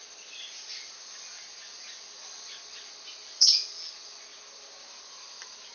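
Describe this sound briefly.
Steady high-pitched chorus of insects such as crickets, broken by three short bird chirps.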